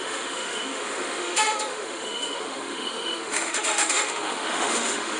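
Vehicle and machinery noise at a construction site: a steady running rumble with short high beeps now and then, like a reversing alarm. A couple of brief clattering knocks come about one and a half and three and a half seconds in.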